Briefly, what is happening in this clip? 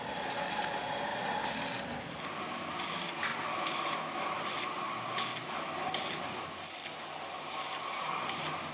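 Electric arc welding on a steel rear axle shaft flange: a steady crackling sizzle from the arc.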